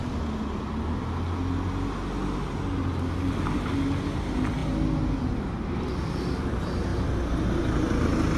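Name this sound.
bus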